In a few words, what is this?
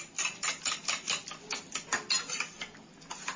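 spoon and bowl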